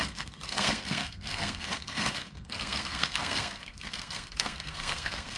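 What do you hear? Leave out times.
Crinkling and rustling of a plastic parts bag being handled and opened, mixed with cardboard box flaps and foam packing being rubbed and knocked.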